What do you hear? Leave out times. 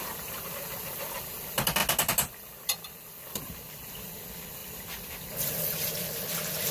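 Kitchen water sounds: a pot of seafood boil bubbling.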